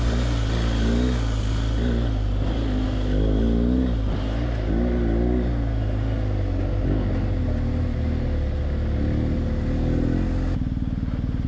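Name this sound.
motorcycle engine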